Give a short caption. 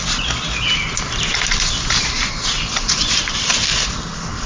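Handling noise from a metal motorcycle clutch housing turned over in gloved hands: scattered light clicks and taps.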